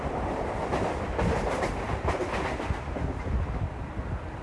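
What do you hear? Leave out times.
Mumbai suburban electric local train running at speed: a steady rumble and rattle of wheels on the track, with several louder bursts of clatter.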